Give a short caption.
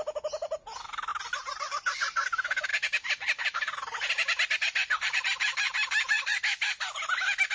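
Lyrebird singing with its bill open: a long, loud run of rapid rattling notes mixed with rising and falling whistled phrases.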